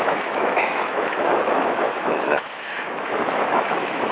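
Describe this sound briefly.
Wind on the microphone over sea waves washing against shore rocks, a steady noise.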